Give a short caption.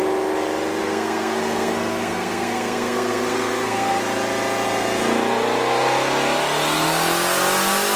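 Twin-turbocharged Ford Shelby GT350's 5.2-litre flat-plane-crank V8 making a full-throttle dyno pull at about 12 pounds of boost.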